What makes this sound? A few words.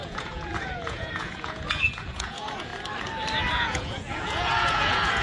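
baseball bat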